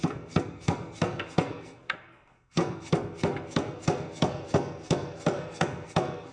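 Mallet lightly tapping a socket held over a new blade seal on a Walker mower's gearbox shaft, driving the seal into its bore. Quick, even taps at about four a second, with a brief pause about two seconds in.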